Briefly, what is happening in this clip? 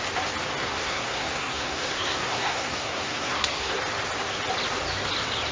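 Steady rainfall, an even hiss of many drops landing on water and leaves.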